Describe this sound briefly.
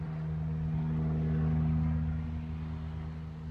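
Piston engine and propeller of a light tow plane droning steadily overhead while it tows a glider; the drone swells and eases a little.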